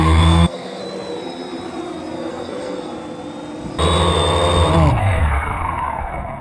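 Quadcopter drone's electric motors and propellers whining up close, rising in pitch. After a sudden cut the drone is heard from farther off as a quieter buzz. About halfway through the sound turns loud and close again, and near the end the motors wind down, falling in pitch.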